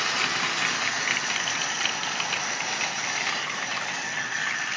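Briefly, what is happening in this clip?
Model train running on sectional track, a steady rattle and clicking of small wheels over the rail joints.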